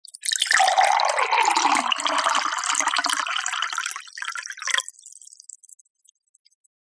Sound effects > Objects / House appliances
pouring-water-into-mug
Water being poured into a ceramic cup. Recorded with Zoom H6 and SGH-6 Shotgun mic capsule.